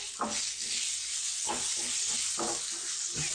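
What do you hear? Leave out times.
Grated raw mango, peanuts and lentils frying in hot oil in a black kadai, stirred with a wooden spatula: a steady sizzle with many quick knocks and scrapes of the spatula on the pan.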